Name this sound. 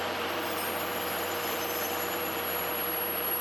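diesel locomotive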